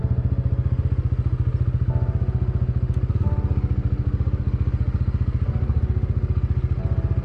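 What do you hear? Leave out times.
Mahindra Mojo 300's single-cylinder engine running steadily at low revs while the motorcycle rolls slowly along a rough dirt track.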